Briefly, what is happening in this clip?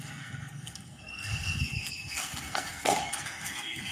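A few sharp slaps as forearms meet while punches are blocked, spaced irregularly, with birds calling faintly in the background.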